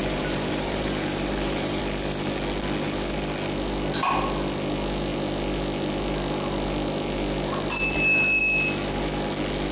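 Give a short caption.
Steady hum of a CO2 fractional laser unit.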